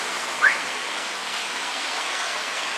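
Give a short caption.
Steady hiss of distant road traffic.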